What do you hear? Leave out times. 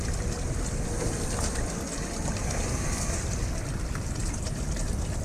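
Water trickling steadily into a small garden pond.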